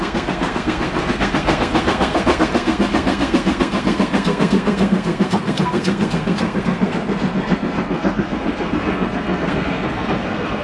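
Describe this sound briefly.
Steam-hauled passenger train on the West Somerset Railway crossing a stone bridge overhead.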